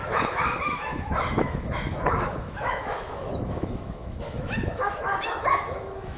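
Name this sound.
animal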